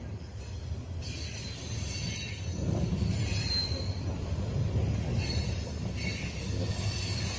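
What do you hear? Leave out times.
CSX coal train's open-top coal cars rolling past on steel wheels, a continuous rumble from the track with high-pitched wheel squeal coming and going.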